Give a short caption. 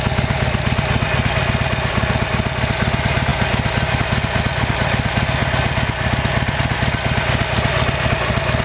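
2009 Harley-Davidson Sportster 1200's air-cooled V-twin engine idling steadily, with no change in revs.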